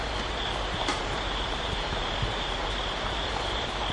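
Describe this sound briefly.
Evening chorus of calling animals outdoors.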